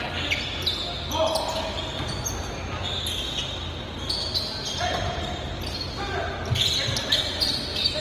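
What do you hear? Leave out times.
Indoor basketball game on a hardwood gym floor: the ball bouncing, sneakers squeaking and players calling out in an echoing hall.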